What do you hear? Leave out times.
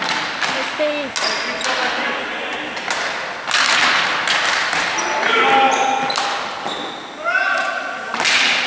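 Ball hockey play in an echoing gymnasium: repeated sharp clacks of sticks and the ball hitting the wooden floor and boards, sneakers squeaking on the floor, and players shouting.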